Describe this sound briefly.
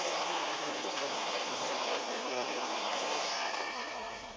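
Motor of a radio-controlled model RNLI lifeboat running at speed over water hiss.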